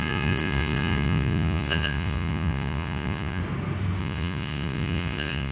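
Two light clinks against a ceramic plate, one about two seconds in and one near the end, each with a brief high ring, as kebabs are set down on it. A steady low hum runs underneath.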